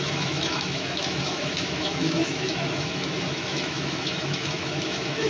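Steady low mechanical hum with a few faint light clicks.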